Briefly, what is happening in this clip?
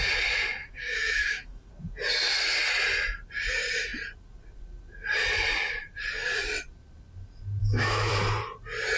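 A man breathing hard from the exertion of clubbell swings.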